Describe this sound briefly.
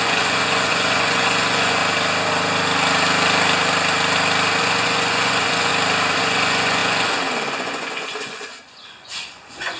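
Powermore lawn mower engine running steadily at speed.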